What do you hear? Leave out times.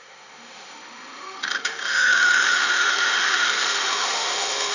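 Wood lathe motor spinning up, running steadily.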